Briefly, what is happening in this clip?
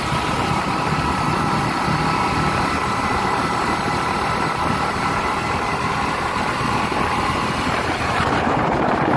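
Wind rushing over the microphone of a moving motorcycle, with the engine running underneath.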